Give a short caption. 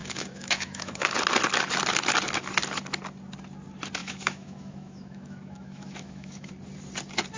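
Stationery packaging handled on a tabletop.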